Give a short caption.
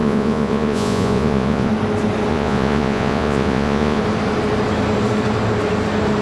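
Gazzani GE-TS-4 shot blasting machine running while aluminium profiles go through on its roller conveyor: a steady machine hum over an even rushing hiss.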